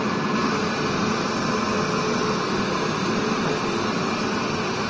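360 S7 robot vacuum cleaner running: a steady whirr from its motor as it cleans the floor.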